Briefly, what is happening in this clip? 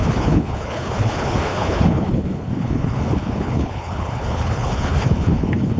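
Ocean surf breaking on a sandy beach, a steady rushing wash, with wind buffeting the microphone.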